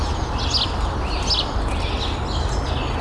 Coulby Newham, Middlesbrough, UK - Recording of Local Area
This is a recording of the area conducted over 15 minuets with a chnage of position every 5 this was done with a usb microphone